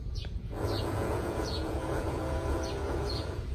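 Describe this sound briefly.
Sphynx cats purring while a kitten nurses.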